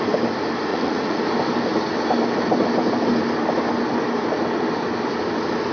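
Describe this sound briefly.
Steady tyre and road noise heard inside a car's cabin on a freeway, an unbroken rumble with a low hum running through it.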